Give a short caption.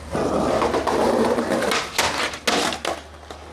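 Skateboard wheels rolling on concrete, broken by sharp clacks of tail pops, the board striking a wooden wall, and landings, over several passes. A steady low hum runs underneath.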